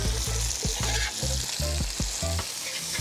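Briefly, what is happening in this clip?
Potato slices and pork steaks sizzling in oil in a cast-iron sadj pan, with a steady hiss, while a metal spatula and tongs scrape and click against the pan as the potatoes are stirred.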